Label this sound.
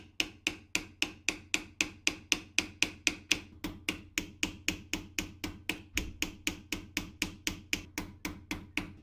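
hammer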